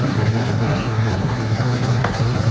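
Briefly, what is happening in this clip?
A power hammer pounding a red-hot steel bar in quick, continuous strokes, a dense run of metallic knocks over a steady low hum from the machine.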